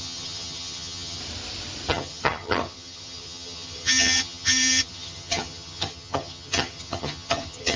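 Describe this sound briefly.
Diced chicken sizzling in oyster sauce in a frying pan while a utensil stirs it, with irregular clicks and scrapes against the pan.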